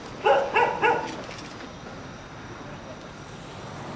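A dog barking three short times in quick succession about a second in, then faint steady background.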